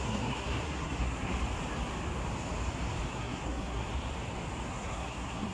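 Wind rumbling on the microphone over a steady outdoor hiss, with no distinct bird call.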